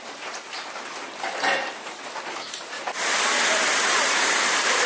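Rain: scattered drops ticking and clinking at first, then, about three seconds in, a sudden change to the loud, steady hiss of a heavy downpour.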